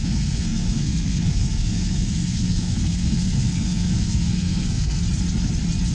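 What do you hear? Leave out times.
Turbo diesel engine of a longtail drag boat running steadily under way, a loud, even engine note with no change in speed.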